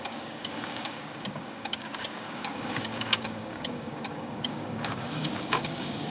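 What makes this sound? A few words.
turn signal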